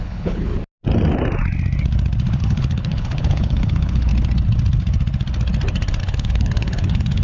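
Small outrigger boat's engine running steadily at speed, a loud, fast, even putter, starting abruptly about half a second in with a brief rush of noise.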